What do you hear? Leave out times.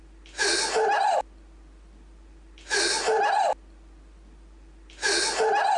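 A short, breathy gasp-like sound.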